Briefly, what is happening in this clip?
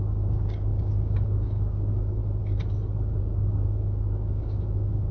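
Steady low hum of an idling car engine heard from inside the cabin.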